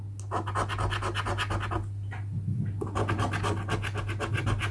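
A coin scratching the silver coating off a scratch-off lottery ticket, in quick strokes of about ten a second. It comes in two runs, with a short pause about two seconds in.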